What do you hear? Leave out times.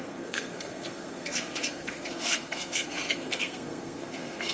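A cat biting and pawing a plastic drinking straw, flicking it against his teeth so that it plucks like a jaw harp. The sound is a string of sharp, irregular clicks in quick runs with short pauses.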